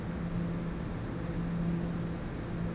Ln., Jixiang St., Shulin Dist., New Taipei City - Traveling by train
Traveling by train, traffic sound
Sony PCM D50+ Soundman OKM II